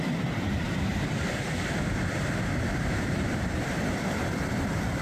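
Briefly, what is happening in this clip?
Sea waves breaking and washing up a sandy beach: a steady rushing noise with a heavy low rumble.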